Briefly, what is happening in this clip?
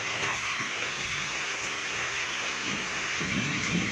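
Steady rain falling, with scattered drop ticks.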